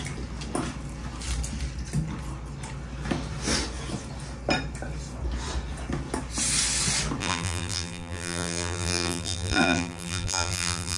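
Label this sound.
cutlery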